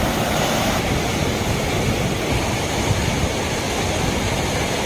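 Steady, even rushing noise of water, with no break or change in level.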